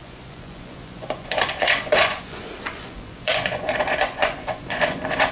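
Small metallic clicks and rattles of a battery cable's terminal and nut being fitted by hand onto a stud of a boat master isolation switch, in two spells of handling.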